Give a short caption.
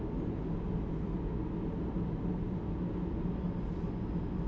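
Cabin running noise of a JR Hokkaido Hakodate Liner electric train.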